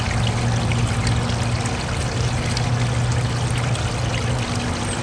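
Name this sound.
ambient noise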